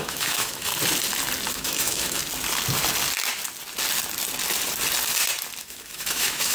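Plastic wrapping and packing tape crinkling and tearing as a small package is pulled open by hand. The crackling comes in uneven handfuls, with two short lulls in the middle.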